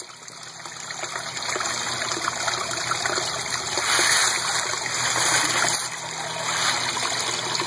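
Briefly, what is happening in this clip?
Water trickling steadily into a small garden pond.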